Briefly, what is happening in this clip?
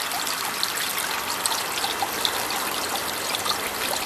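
Garden fountain's water jets spraying and splashing steadily, a continuous watery hiss flecked with many small droplet splashes.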